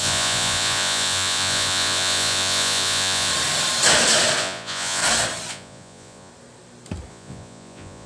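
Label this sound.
drill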